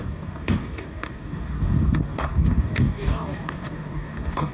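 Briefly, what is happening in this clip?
Tennis ball rallied against a practice backboard on a hard court: a steady run of sharp pops from the racket striking the ball.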